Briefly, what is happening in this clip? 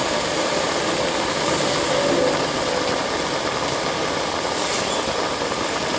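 Saito V4PR model V-four live steam engine running under steam.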